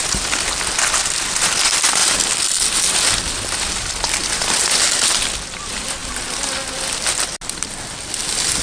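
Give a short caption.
Hands pulling and snapping leafy water-spinach vines and rustling through dry grass, in irregular bursts of crackly rustling.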